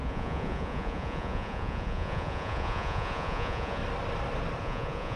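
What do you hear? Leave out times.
Busy city-street traffic: cars and double-decker buses running past at close range.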